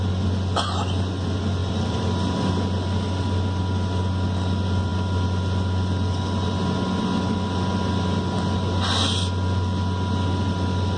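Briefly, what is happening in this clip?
Steady cabin drone of the Saab 340's twin turboprop engines.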